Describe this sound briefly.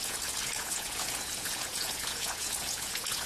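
Steady rainfall with many individual drops dripping close by, an even hiss.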